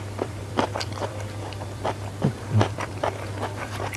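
Close-miked chewing of a mouthful of rice with sambal petai: wet mouth clicks and smacks, a few each second, over a steady low hum.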